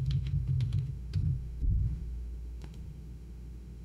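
Typing on a computer keyboard: a quick run of key clicks over the first two seconds, with a heavier low thump near the end of the run.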